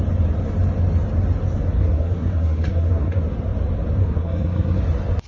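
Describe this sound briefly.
Steady low rumble of a car on the move, heard from inside the cabin.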